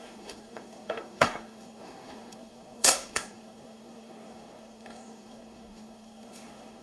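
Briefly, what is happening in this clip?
Metal tongs and a stainless steel pot clinking and knocking as soft cooked cabbage is lifted out into a glass baking dish.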